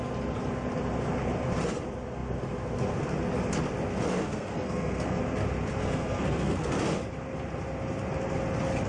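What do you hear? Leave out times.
Cabin sound of a MAN NL222 low-floor city bus on the move: the diesel engine and drivetrain give a steady hum over road noise.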